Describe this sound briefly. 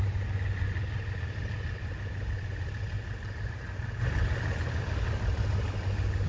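Diesel locomotive engine running steadily at idle, a low sound with a faint high whine over it.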